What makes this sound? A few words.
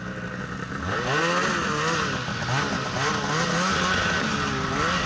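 snowmobile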